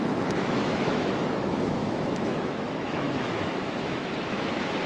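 Surf washing in over a shallow rocky reef shelf and rock pools, a steady rush of waves.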